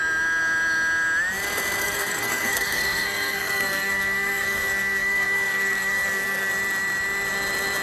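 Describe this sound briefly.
Brushless outrunner motor and propeller of a Bixler 1.1 foam RC plane in flight, a steady high-pitched whine recorded from on board.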